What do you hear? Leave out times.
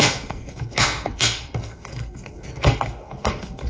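Hard plastic clicks and snaps as the bottom cover of a Lenovo ThinkPad X240 laptop is pressed onto its chassis.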